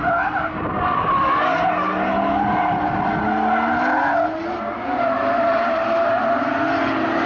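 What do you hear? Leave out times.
BMW E30 drift car sliding sideways through bends, its engine revving up and down over and over while the rear tyres squeal.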